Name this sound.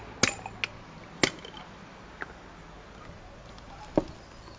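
motorcycle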